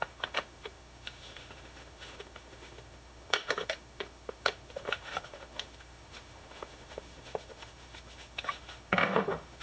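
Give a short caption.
Plastic fog-light housing and lens being handled and fitted together by hand, with scattered sharp clicks, taps and short scrapes.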